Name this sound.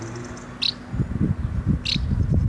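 house martin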